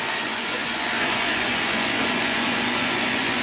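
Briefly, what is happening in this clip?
Sawmill band saw running and sawing timber as boards are fed past the blade: a steady, loud mechanical whine and hiss over a low hum.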